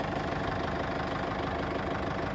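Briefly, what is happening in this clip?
Diesel engine of a Maximal FD30T forklift running steadily at low revs while the forklift is driven slowly.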